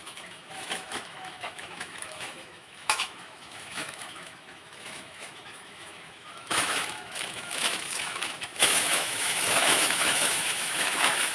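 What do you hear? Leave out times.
Scattered light clicks and knocks of hand work packing food into plastic bags: a spoon against the bowl and the handling of bags.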